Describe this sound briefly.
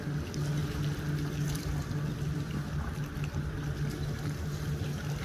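Bass boat's outboard motor idling close by, a steady low hum that holds one pitch.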